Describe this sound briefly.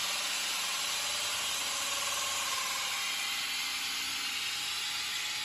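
Cordless drill running steadily, its diamond hole saw grinding into mirror glass under a pool of water coolant, the drill held at an even, constant speed.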